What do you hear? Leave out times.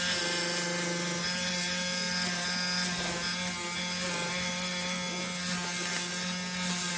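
CNC oscillating knife cutter running steadily, its vibrating blade cutting through cardboard, with a strong low buzz.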